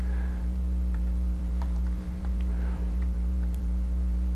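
Steady low electrical hum, like mains hum on the recording, with a few faint scattered clicks.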